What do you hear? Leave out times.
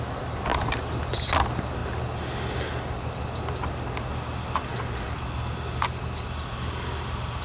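Night insects, crickets, chirping in a steady, continuous high-pitched trill.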